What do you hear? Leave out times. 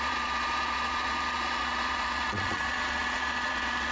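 Electric heat gun running steadily.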